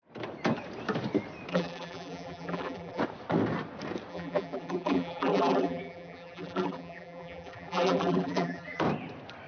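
A series of metal clunks and sharp knocks as the checker-plate aluminium toolbox lid on a ute is handled and shut, with louder clattering a little past halfway and again near the end.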